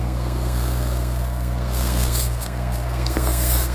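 A golf putter striking the ball once with a short, light click about a fifth of a second in, over a steady low hum.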